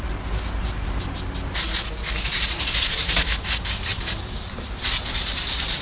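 Hand sanding of a statue's primed surface: quick, repeated scratchy strokes of sandpaper under a gloved fingertip, over a steady low hum, cut off abruptly near the end.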